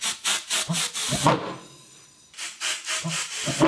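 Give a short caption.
Single-chamber gasoline pulsejet engine sputtering as it tries to start.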